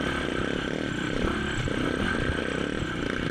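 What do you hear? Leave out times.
Honda TRX450 quad's single-cylinder four-stroke engine running on the trail, heard from on board, revving up and down with rattling from the machine.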